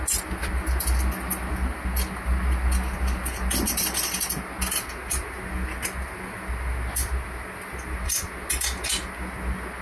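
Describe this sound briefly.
Small metal parts clicking and clinking at irregular moments as a leaf-spring shackle and its bolts are handled and fitted against a steel frame rail of a model truck, over a faint steady low hum.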